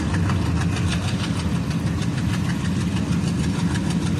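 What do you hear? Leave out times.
Distant WDM3A ALCO diesel locomotive (16-cylinder ALCO 251 engine) running as it approaches, a low hum growing gradually louder.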